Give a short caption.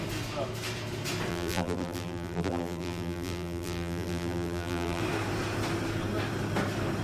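Lifting machinery running with a steady low hum while timber packs are loaded into a shipping container, with sharp metal knocks and clanks now and then; workers' voices come and go.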